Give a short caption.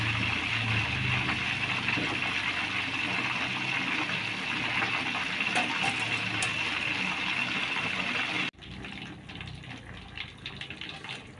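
Whole gurame fish deep-frying in a wok of hot oil: a steady, loud sizzle as it fries toward crispness.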